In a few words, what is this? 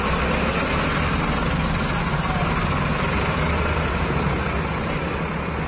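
tractor engine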